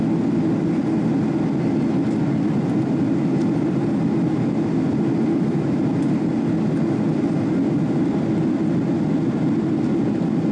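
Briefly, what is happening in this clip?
Steady in-flight cabin noise of a Boeing 777-300ER heard from a window seat beside the wing: the drone of its GE90-115B engines and the rush of air along the fuselage, an even deep rumble.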